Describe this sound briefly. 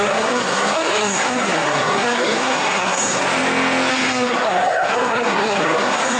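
Drift car engine revving hard, its pitch rising and falling again and again, over a steady hiss of tyres skidding sideways.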